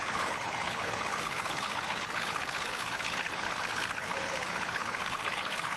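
CAC Boomerang's twin-row radial engine running at low power as the fighter taxis, a steady rough drone with a fast even firing pulse.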